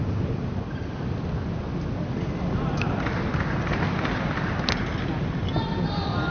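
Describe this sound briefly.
Steady murmur of a crowd in an indoor sports arena.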